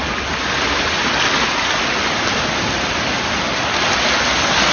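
Small sea waves washing against shoreline rocks: a steady wash of surf with a low rumble beneath.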